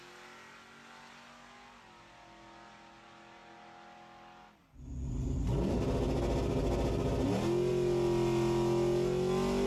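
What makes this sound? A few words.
car engine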